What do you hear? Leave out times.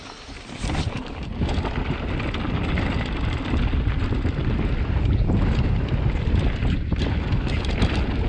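Wind rushing over the camera microphone and tyres rolling on a dirt-and-gravel trail as a downhill mountain bike picks up speed, with scattered clicks and rattles from the bike.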